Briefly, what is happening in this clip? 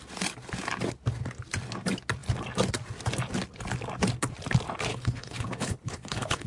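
Hands squishing and kneading slime in a bowl.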